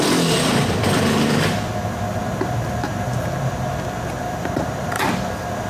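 Handling noise on a Panasonic Toughbook CF-29 laptop, first a noisy burst of about half a second in two parts, then a few light, sharp clicks and taps as a screwdriver works at the screws of a plate on the laptop.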